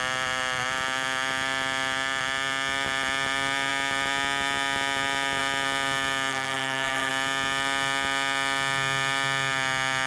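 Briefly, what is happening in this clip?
Super Hurricane 24 two-stroke spark-ignition model engine running steadily, driving a 10x6 wooden prop.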